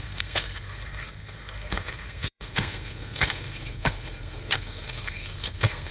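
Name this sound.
chopping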